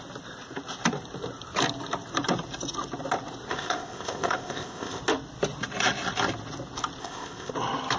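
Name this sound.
wiring handling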